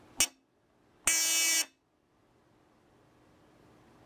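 Piezo buzzer of a 555-timer shadow detector sounding: a very short blip, then a steady, evenly pitched buzz lasting about half a second.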